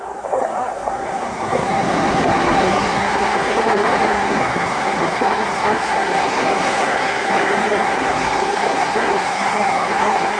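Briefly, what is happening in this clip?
Class 66 diesel freight locomotive, with its two-stroke V12 engine, approaching and passing at speed with a long train of empty container flat wagons.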